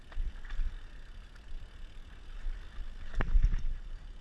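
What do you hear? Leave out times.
Mountain bike riding fast down a dirt singletrack: tyres rolling over dry dirt and the bike rattling, with a low rumble of air rushing past. Sharp knocks from bumps and drops come several times.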